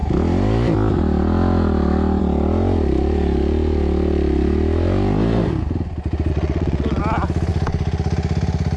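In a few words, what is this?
dirt bike engine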